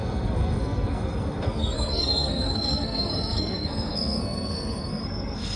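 Berlin U-Bahn train rolling slowly along the platform and coming to a stop: a low rumble of wheels on rail, with a high-pitched wheel squeal from about two seconds in, and a brief hiss near the end.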